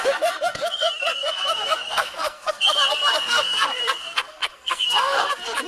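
A man laughing hard, in quick choppy bursts, over a thin steady high whistle like a boiling-kettle whistle. The whistle sounds again and again, each time for a second or more.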